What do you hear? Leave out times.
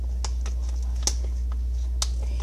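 Scattered light clicks and crinkles from hands handling small things, possibly food packaging, over the steady low hum of an open refrigerator.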